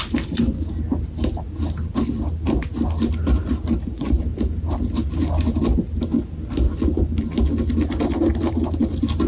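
Irregular scratching, scraping and small taps of a tiny toy spade scooping crumbly fake potting mix from a small packet into a miniature plant pot, with fingertips pressing the mix down.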